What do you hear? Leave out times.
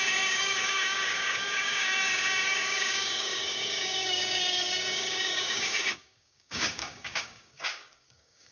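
ATV electric winch motor whining steadily as it winds in its line under load, hoisting a ladder tree stand.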